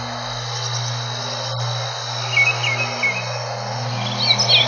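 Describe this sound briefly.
Summer pasture ambience.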